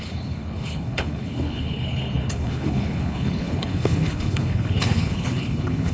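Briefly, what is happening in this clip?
Scattered sharp metal clicks and taps from the rear brake rod of an electric bicycle being handled and adjusted.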